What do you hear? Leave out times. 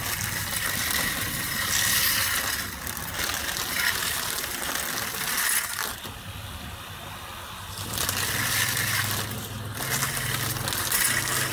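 Homemade grass trimmer, a 12 V DC motor on a PVC pipe handle spinning a small cutting head, chopping through weeds with a dense crackling, rattling noise.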